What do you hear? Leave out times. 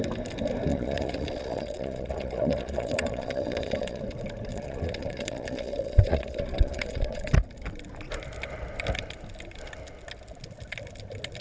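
Scuba divers breathing through their regulators underwater.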